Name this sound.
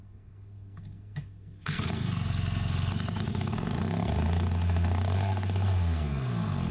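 motor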